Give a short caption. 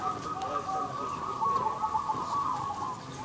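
Many caged zebra doves (perkutut) cooing at once: overlapping runs of quick, warbling coo notes that blend into a continuous chorus.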